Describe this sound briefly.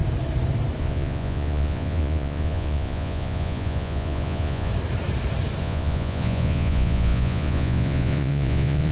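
City street traffic: car and motorbike engines running and passing.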